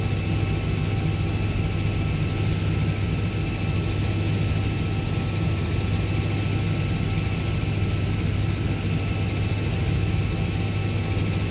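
Helicopter in flight: steady rotor and engine noise, a deep even hum with faint high whining tones above it.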